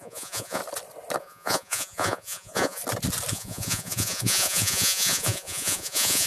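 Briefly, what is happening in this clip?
Plastic vapor-barrier sheeting crinkling and rustling under a person crawling and shifting over it, with scattered sharp clicks and knocks.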